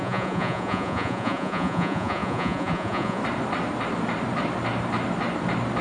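Steady mechanical rumble and hum with a fast, even ticking, about five ticks a second.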